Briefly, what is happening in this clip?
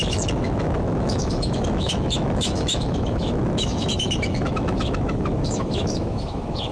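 Bird chirping in many quick runs of short, high notes, heard throughout over a steady low background noise.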